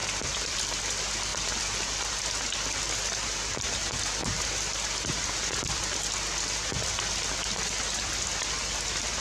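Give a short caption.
Forest ambience: a steady high hiss with many irregular sharp ticks and taps scattered through it.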